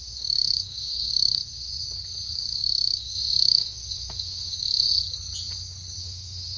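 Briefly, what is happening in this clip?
Rainforest insect chorus.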